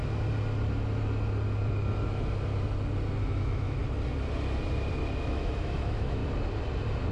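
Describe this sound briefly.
Suzuki V-Strom 650 XT's V-twin engine running steadily on the move, its note rising and falling a little as the throttle changes.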